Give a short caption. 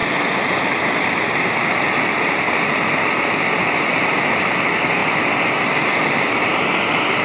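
Hand-held propane torch burning with a steady hiss while its flame heats the copper centre of a computer heatsink.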